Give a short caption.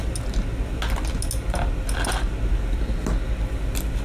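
Handling noise of makeup items close to the microphone.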